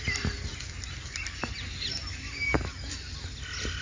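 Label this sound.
rooster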